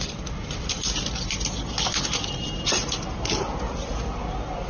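Hands handling phone-box packaging, a clear plastic phone case and a paper insert, against the box and a tiled floor. A string of sharp clicks and taps over a light rustle, the loudest about one, two, three and three and a half seconds in.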